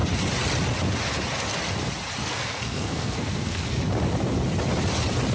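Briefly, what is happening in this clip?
Typhoon winds and heavy rain, with strong gusts buffeting the microphone.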